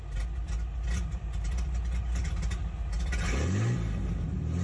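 Ford Ranger pickup engine started after a no-start, with its relays jumped, now running. Near the end it is revved twice, the pitch rising and falling each time.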